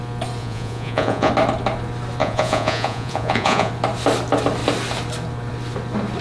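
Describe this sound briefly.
A spatula scraping and tapping out the last metallic pigment from small metal cans.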